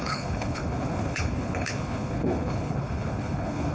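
Workshop handling noises: two sharp clicks about half a second apart, then a duller knock, over a steady low hum.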